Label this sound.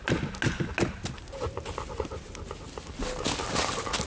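knife carving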